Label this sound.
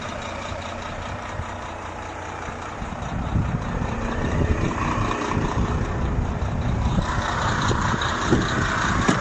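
truck engine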